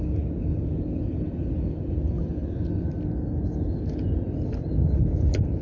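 Steady low outdoor rumble. About four and a half seconds in come a few handling knocks and one sharp click as the Shimano Stradic 3000HG spinning reel's bail arm is worked.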